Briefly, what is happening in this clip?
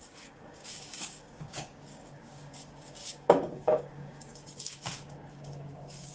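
Scattered small clicks and knocks of unripe plantain being peeled by hand over a plastic bowl.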